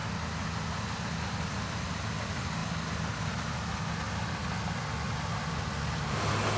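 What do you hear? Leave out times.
New Holland CX8070 combine harvester running under load while harvesting rice: a steady engine and threshing-machinery drone with hiss.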